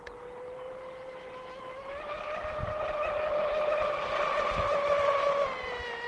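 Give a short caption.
RC racing catamaran's Feigao 540 XL brushless motor, run on a 6-cell LiPo, whining at speed as the boat runs across the water. The whine grows louder and slightly higher as the boat approaches.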